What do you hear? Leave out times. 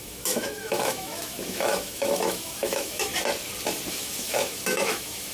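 A metal spatula stirring and scraping chopped onions frying in hot oil in a wok. There are irregular scraping strokes over a steady sizzle.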